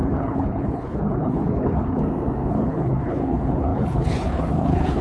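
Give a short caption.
Steady low mechanical rumble, like a distant engine.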